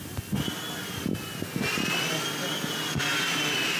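Miniature remote-control toy helicopter flying, its small electric motor and rotor giving a high whine that wavers in pitch and grows louder about two seconds in. A few dull thumps come through, the loudest about three seconds in.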